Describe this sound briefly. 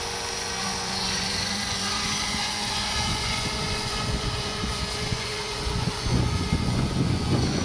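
ALZRC Devil Fast 450 SDC electric RC helicopter.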